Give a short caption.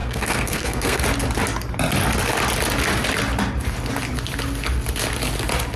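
Plastic packaging crinkling and rustling as a red plastic mailer bag is opened by hand and clear plastic wrapping is pulled off the contents.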